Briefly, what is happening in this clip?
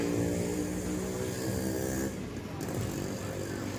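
A motor engine running steadily.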